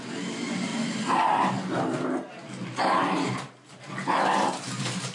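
Jack Russell terrier growling steadily, breaking into three loud barks about one and a half seconds apart.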